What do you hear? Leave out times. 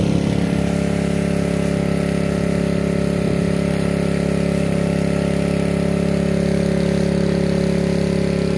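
A small engine running steadily at a constant speed.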